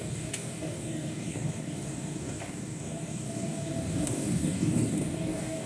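Electric passenger train running along the track, heard from inside the carriage: a steady low rumble with a faint whine, growing a little louder about four and a half seconds in.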